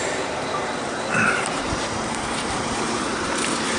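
Steady outdoor background noise, much like distant road traffic, with a few faint clicks and a brief faint sound about one and a half seconds in.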